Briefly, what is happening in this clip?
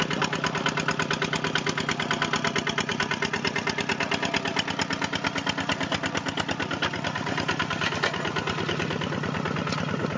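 Single-cylinder diesel engine of a two-wheel walk-behind tractor running steadily while tilling soil, with a rapid, even pulse.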